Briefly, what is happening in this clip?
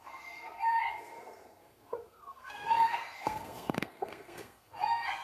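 Chickens clucking and calling.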